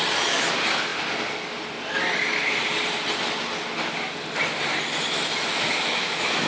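Radio-controlled short course trucks running on an indoor dirt track: their drivetrains whine in pitches that rise as they accelerate, over a steady dense noise, with a short loud knock near the end.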